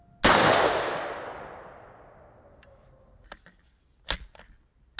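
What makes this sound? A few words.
rifle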